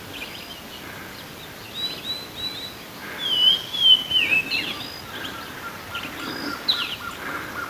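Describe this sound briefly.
Wild birds calling.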